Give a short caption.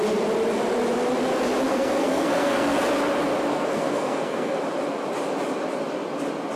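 Moscow Metro train starting off from the platform.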